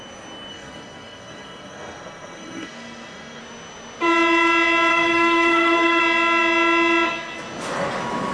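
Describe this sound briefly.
Inside a VAL driverless metro car standing at a station: a steady electrical hum with a faint high whine.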